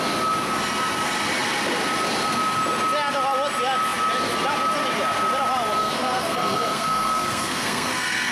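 Horizontal metal-cutting band saw cutting through a metal tube: a steady high whine over a noisy machine-shop din. The whine stops near the end.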